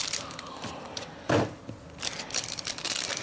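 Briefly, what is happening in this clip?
Packaging of a 2024 Topps Tier One Baseball hobby box being torn open by hand: bursts of tearing and crinkling from the box and its foil-wrapped pack.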